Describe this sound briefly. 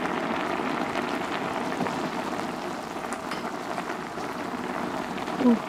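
Budae-jjigae stew boiling in a shallow pot on a portable gas burner: a steady bubbling, sizzling hiss as instant ramen noodles cook in the broth, with a few light clicks.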